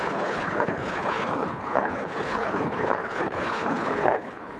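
Ice hockey skates gliding and scraping on rink ice, with a sharper stroke about once a second as a blade digs in. A steady rushing noise, with air moving over the microphone, runs under it.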